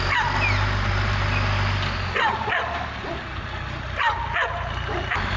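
A dog barking repeatedly, about seven barks, several of them in quick pairs, over the steady low running of the International 1455 XL's six-cylinder diesel engine with its aftermarket exhaust.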